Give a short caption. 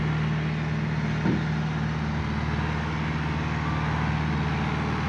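Diesel farm tractor engines running at a steady speed while pulling loaded trailers.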